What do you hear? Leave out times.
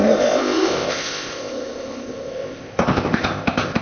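Tuned Toyota Supra MK4's 2JZ straight-six revved hard in bursts, its exhaust crackling and popping in a rapid machine-gun-like rattle as unburnt fuel ignites in the exhaust and shoots flame.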